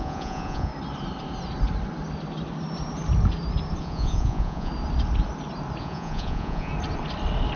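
Many small birds chirping and calling, with quick high thin notes throughout, over a low rumble of wind on the microphone.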